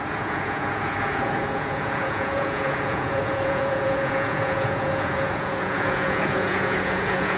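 Snack production-line machinery running: an even mechanical noise with a steady hum through it that grows stronger about one and a half seconds in.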